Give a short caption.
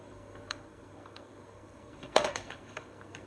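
Chunky plastic beads clicking and knocking against each other as they are threaded onto a string: scattered sharp clicks.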